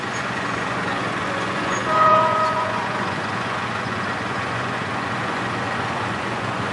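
Steady hum of motorbike engines idling in a waiting crowd of traffic, with one short vehicle horn toot about two seconds in.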